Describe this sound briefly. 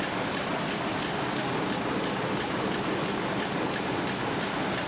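Signature folder-gluer running six-bottle carrier cartons through its belts.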